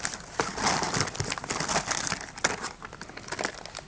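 A plastic mailer bag and a foil pouch crinkling in irregular rustling bursts as they are opened and handled.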